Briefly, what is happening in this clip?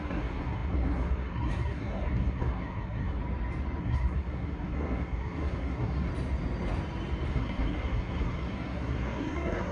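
Bombardier MR-90 electric multiple unit humming beside the platform: a steady low rumble with a thin, constant whine.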